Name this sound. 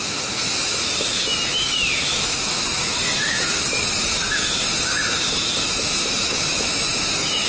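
bird call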